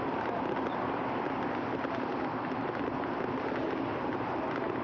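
Steady wind and road noise on a bicycle-mounted camera's microphone while riding beside passing car traffic, dotted with frequent small clicks and crackles.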